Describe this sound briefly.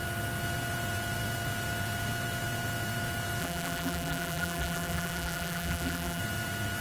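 Steady helicopter cabin noise: a constant low drone and hiss with several steady whining tones, unchanging throughout.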